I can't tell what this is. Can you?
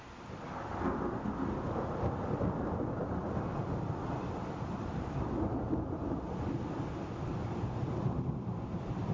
Soundscapes > Urban
Thunder on a rainy afternoon, outer town
Thunder recorded in Piacenza, Italy during a rainy afternoon in late spring 2025. Recorded with a cheap Sony ICD-UX300 audio recorder as a test.
thunder, italy, storm, piacenza, rainstorm, rain, pioggia, lightning, field-recording, tuono, weather, italia